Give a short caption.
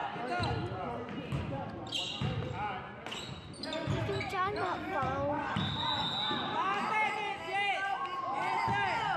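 Indoor basketball game on a hardwood gym floor: the ball bouncing, with many short sneaker squeaks as players run and cut. It echoes in a large hall, with players' voices calling out.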